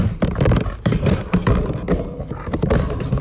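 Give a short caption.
Bully-breed dog growling over a chew bone, mixed with repeated sharp knocks and clatter.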